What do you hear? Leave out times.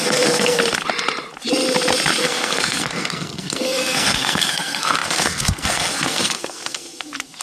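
A man blowing up an inflatable camping sleeping pad by mouth.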